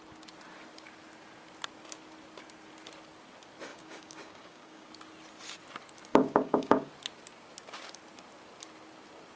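Small dog digging and nosing in deep snow: scattered soft crunches and ticks. About six seconds in there is a quick run of about five loud knocks.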